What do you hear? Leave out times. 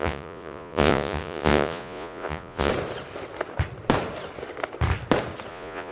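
Lesli Z-Willow 25-shot fan cake firing.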